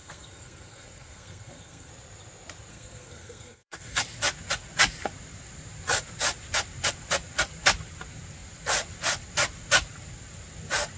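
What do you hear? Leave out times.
Large knife chopping through a banana stem, cutting it into thin rounds.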